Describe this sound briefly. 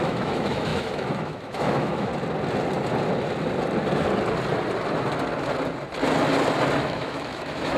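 Heavy storm rain beating on a car's roof and windows, heard from inside the car: a dense, steady rush with a few brief dips.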